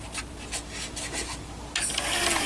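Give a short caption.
Small motor and gear train of the Technics RS-TR170 cassette deck's motorized cassette door mechanism, running the door through its eject cycle.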